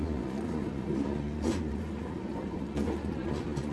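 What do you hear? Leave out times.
Duronto Express passenger train running on the track: a steady low hum with scattered, irregular clicks and knocks from the wheels.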